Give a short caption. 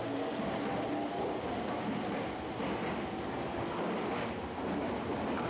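Meitetsu 6800-series electric train, two units coupled, running through a station platform. Its motor whine falls in pitch as it slows.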